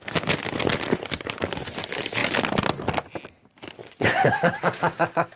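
Gift wrapping paper crinkling and rustling as a present is unwrapped by hand. Near the end, a voice laughs in short bursts.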